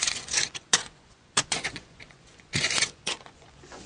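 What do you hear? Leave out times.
Clear plastic wrapping being torn and crinkled off a toy sticker dispenser, in short irregular bursts of crackling with brief pauses.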